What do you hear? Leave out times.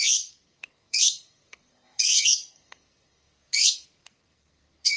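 Lovebird calls.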